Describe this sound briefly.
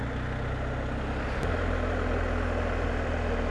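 BMW R1250GS boxer-twin engine running steadily under way, with wind noise.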